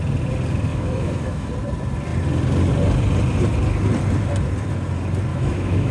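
John Deere Gator utility vehicle's engine running steadily as it drives along, getting a little louder about two seconds in.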